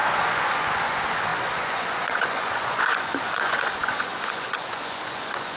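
A soft rustle of leaves in the wind fades away. Then comes a scatter of small, sharp clicks and ticks lasting about two and a half seconds, with one more click near the end.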